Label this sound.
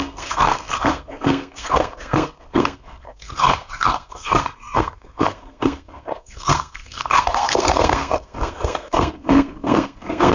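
ice chewing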